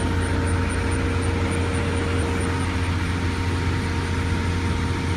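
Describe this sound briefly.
A steady low motor hum with a few constant pitched tones, like a vehicle engine running.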